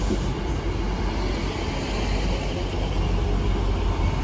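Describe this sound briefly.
Passenger multiple-unit trains at a station platform. First a train rumbles along the platform.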